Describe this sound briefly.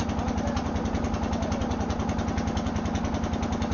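Boat engine running steadily at constant speed, with a fast, even beat.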